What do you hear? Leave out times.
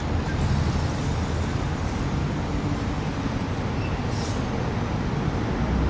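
Steady rumble of road traffic.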